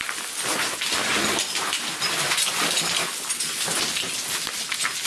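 Boots scrambling over loose rock and gravel: a steady run of gritty crunches and small clicks.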